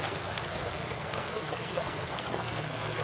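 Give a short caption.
Small, shallow stream running fast over riffles, a steady rushing of water.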